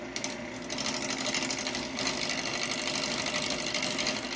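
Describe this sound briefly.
Wood lathe running steadily while a bowl gouge cuts a spinning glued-up hardwood blank.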